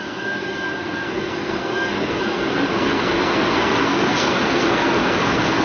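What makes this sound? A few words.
freight train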